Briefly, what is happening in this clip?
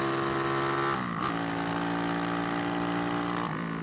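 SND ZS190 single-cylinder 190 cc motorcycle engine running hard at high revs, heard from on board while riding.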